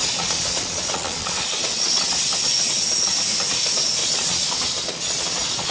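Freight train's container flat wagons rolling past at speed: a loud, steady rumble and hiss of steel wheels on rail, with repeated clacks as the wheels cross rail joints.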